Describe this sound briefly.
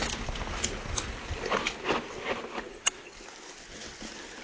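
Mountain bike being ridden on a trail, wind buffeting the camera microphone, with many short clicks and rattles from the bike over the ground.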